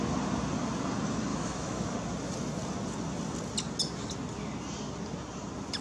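Steady outdoor background rumble, easing slightly, with a few short high chirps about three and a half seconds in and again near the end.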